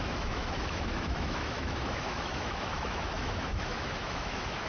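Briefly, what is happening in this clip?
Steady rain hissing, with thunder rumbling.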